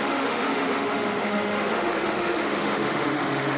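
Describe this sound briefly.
Sheriff's helicopter flying close by, a loud, steady rotor and engine noise.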